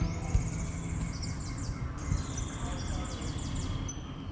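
Insects chirping in a garden: high, rapidly pulsed chirps that repeat in short trains, over a steady low background rumble.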